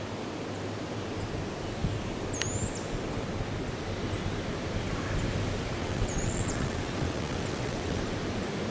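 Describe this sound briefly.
Steady rushing outdoor noise across the woods.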